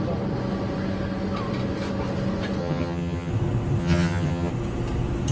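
MIT Cheetah 3 quadruped robot walking: a steady electric hum from its motors, with scattered knocks and clicks as its feet meet the floor.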